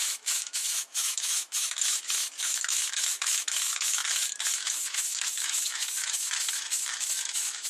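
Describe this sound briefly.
Aerosol spray paint can hissing as yellow acrylic paint is sprayed onto a model car body.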